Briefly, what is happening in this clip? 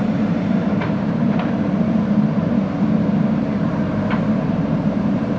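JCB backhoe loader's diesel engine running steadily under load as the front loader bucket pushes soil, with scattered sharp clanks and knocks.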